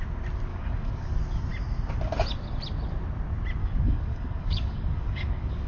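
Small birds chirping, short high calls scattered through, over a steady low rumble.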